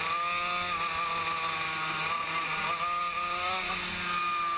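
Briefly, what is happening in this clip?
Yamaha KT100 two-stroke kart engine at racing speed, heard from on board. Its pitch dips and climbs again several times as the driver comes off and back onto the throttle through the turns.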